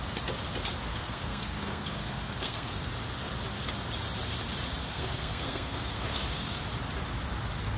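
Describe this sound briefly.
Meat sizzling on the hot grates of a propane gas grill, a steady hiss.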